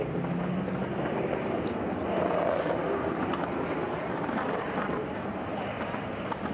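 Busy city street noise: steady traffic and a jumble of indistinct voices from passers-by.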